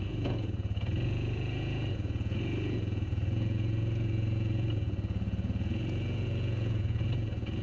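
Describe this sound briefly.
ATV engine running as it is ridden over the forest floor, its pitch wavering with the throttle.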